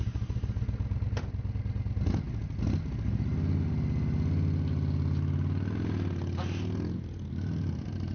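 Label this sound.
motorcycle engine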